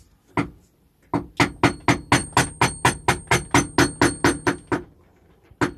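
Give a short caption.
Wooden mallet striking a wood chisel to chop out a bowtie pocket to the line. There are a few scattered taps.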